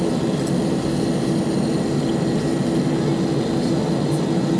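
Airbus A319 jet engines heard from inside the cabin at taxi power: a steady low hum and drone that does not change as the airliner taxis.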